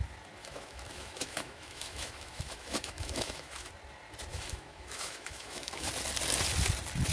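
Bubble wrap crinkling and rustling as hands unwrap a boxed hair clipper: scattered small crackles, getting louder and busier in the last couple of seconds.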